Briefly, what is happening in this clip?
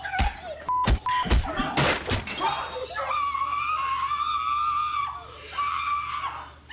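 Offscreen fight: a run of crashes and bangs like things being smashed, with a few short steady beeps among them.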